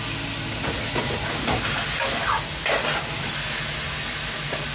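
Meat and garlic sizzling in a frying pan as it is stirred. The spoon scrapes and knocks against the metal pan a few times between about a half and two and a half seconds in.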